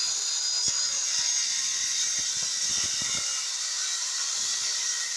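Electric circular saw running and cutting through a wooden board: a steady high whine over the noise of the blade in the wood.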